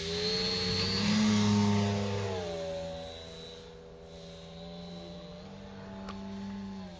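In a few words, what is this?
model airplane engine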